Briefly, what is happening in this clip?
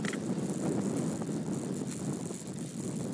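Steady rushing noise of a Brompton folding bicycle riding along a paved road: wind on the microphone mixed with tyre noise, with a few faint clicks.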